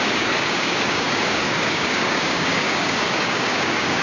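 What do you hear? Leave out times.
Fast muddy floodwater rushing in a loud, steady torrent, churning around a stranded truck and trailer.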